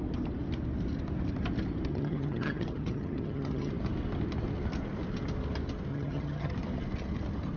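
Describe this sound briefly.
Ride-on scale freight train rolling along its narrow-gauge track: a steady low rumble of wheels on rail, with scattered irregular clicks and clacks.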